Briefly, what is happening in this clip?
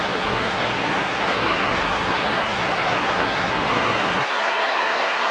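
Steady rain and wind, an even rushing hiss with no separate drops or gusts standing out.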